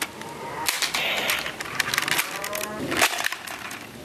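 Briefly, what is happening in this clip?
Irregular plastic clicks, rattles and cracks from a toy sniper rifle being handled, its box magazine pushed in and the gun shouldered to aim.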